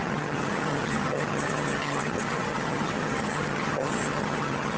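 Felt-tip marker writing on a whiteboard: faint squeaky strokes, with two light taps of the tip on the board, about one and a half seconds in and near four seconds.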